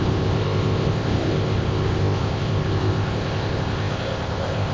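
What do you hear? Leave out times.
Single-engine propeller airplane's piston engine and propeller at takeoff power, heard from inside the cabin as a loud, steady drone through the takeoff roll and lift-off.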